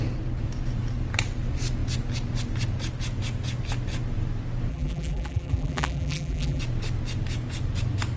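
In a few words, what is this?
screwdriver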